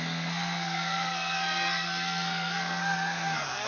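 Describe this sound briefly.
Maruti Suzuki Vitara Brezza's engine held at high, steady revs as the SUV pushes through deep mud.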